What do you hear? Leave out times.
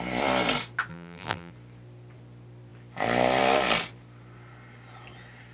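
A sleeping man snoring.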